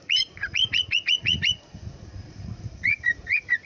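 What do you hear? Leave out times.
Lutino cockatiel singing.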